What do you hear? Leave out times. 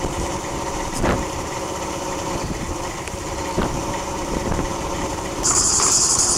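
Vehicle engines running, with rough low rumbling and scattered knocks.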